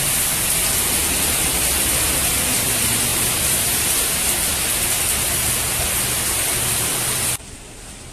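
Steady rain falling, a dense even hiss that cuts off abruptly about seven seconds in, leaving a much quieter background.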